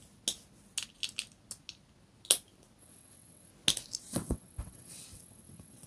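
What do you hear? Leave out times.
Silicone pop-it fidget toy bubbles being pressed, giving a dozen or so small sharp pops at an uneven pace, a few with a soft thud under them.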